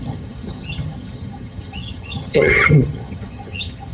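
A person coughs once, sharp and sudden, about two and a half seconds in, with a short voiced tail that drops in pitch.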